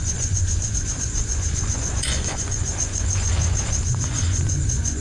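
Crickets chirping in a fast, even pulse, over a low rumble, with one sharp click about two seconds in.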